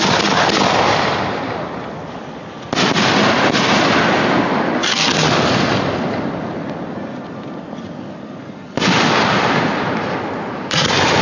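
Display-grade aerial firework shells bursting overhead: five sharp booms at uneven intervals, each trailing off slowly in a long rolling echo.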